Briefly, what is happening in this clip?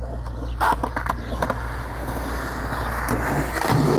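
Skateboard wheels rolling steadily over concrete, with several sharp clacks of the board.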